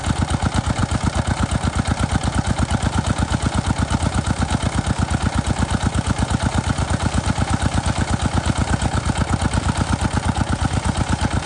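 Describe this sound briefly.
Small single-cylinder stationary diesel engine running steadily with an even, rapid chug, belt-driving a water pump.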